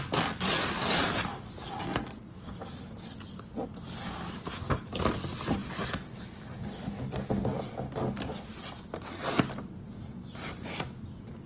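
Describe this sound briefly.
A sheet of paper being handled, folded and creased, with crisp rustles, crinkles and rubbing along the folds.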